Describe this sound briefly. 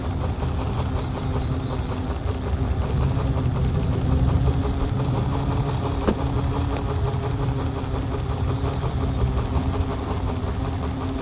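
Halo Rover hoverboard's hub motors whining steadily, the pitch dipping and rising with speed, over the low rumble of its wheels rolling on a concrete path.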